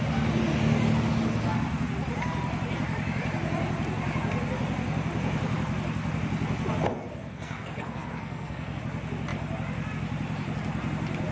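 A steady low engine-like rumble that drops off abruptly about seven seconds in, then carries on more weakly.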